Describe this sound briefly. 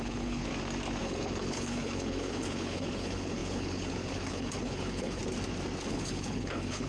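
Mini excavator's diesel engine running steadily as the machine drives on its tracks up aluminium loading ramps onto a truck bed. Knocks and clanks of the tracks on the ramps are scattered through it.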